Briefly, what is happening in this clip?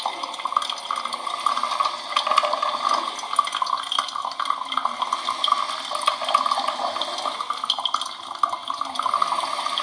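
Coffee machine running, a steady watery hiss with many small crackles.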